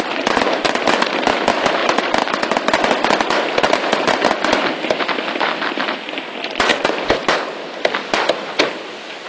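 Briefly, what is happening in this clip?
Fireworks display: aerial shells bursting in a dense, rapid stream of cracks and bangs.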